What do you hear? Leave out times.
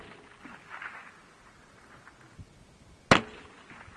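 Three single shots from an Anschutz 1761 bolt-action rifle firing high-velocity .22 LR, each a sharp crack.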